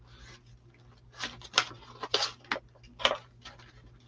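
Paper sticker sheets being rummaged through: several short, faint rustles and scrapes, most of them in the second half.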